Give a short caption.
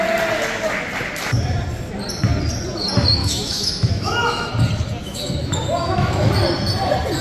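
Youth basketball game in a large gym: the ball dribbling and bouncing on the hardwood court in short repeated thuds, with players and spectators calling out, echoing in the hall.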